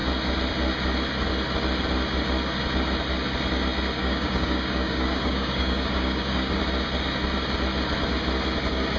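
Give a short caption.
Craftsman 5 hp two-stroke snowblower engine running steadily on a test run after its carburetor repair, holding an even speed throughout.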